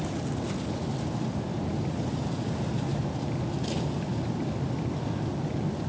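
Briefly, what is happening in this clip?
Steady low wind noise on the microphone, with a few faint, brief rustles.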